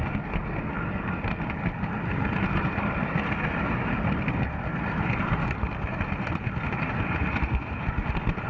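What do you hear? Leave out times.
Lionel toy train running on its track, heard close up from a camera riding on the train: a steady motor hum with the rumble and rattle of wheels on the rails.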